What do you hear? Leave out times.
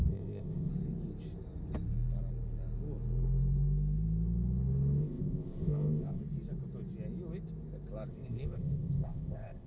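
Audi R8 engine pulling the car along at low speed, its note repeatedly rising as the car speeds up and falling back as it eases off, over a low rumble.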